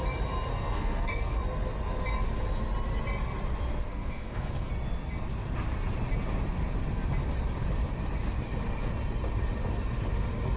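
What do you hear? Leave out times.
Freight train cars rolling past close by: a steady heavy rumble with a high-pitched wheel squeal held throughout.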